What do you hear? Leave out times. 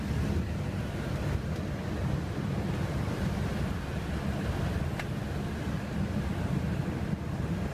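Loud steady roar of wind rushing past the open jump door of a GippsAero GA8 Airvan in flight, over the drone of its piston engine, with wind buffeting the microphone.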